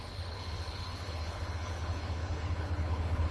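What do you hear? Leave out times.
VIA Rail passenger train led by two EMD F40PH diesel locomotives approaching: a low diesel rumble grows steadily louder as the train nears.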